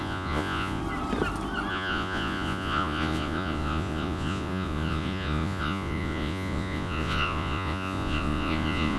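A flock of birds calling over one another in many short, quick squawks, with a steady low mechanical hum underneath.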